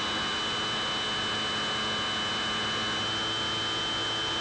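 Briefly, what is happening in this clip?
Bixler 3's electric motor and propeller running in flight: a steady high-pitched whine over rushing noise, its pitch stepping a little a few times as the throttle changes.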